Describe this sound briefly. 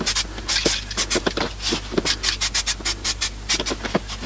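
Aerosol spray paint can being shaken, its mixing ball rattling in quick, even clicks, broken by a pause and later turning uneven, with short spray hisses.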